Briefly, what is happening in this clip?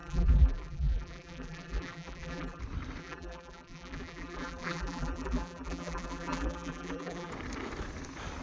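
Norco Range enduro mountain bike descending a dirt trail at speed: a steady rolling rush of tyres over dirt and rocks, broken by three heavy low thumps.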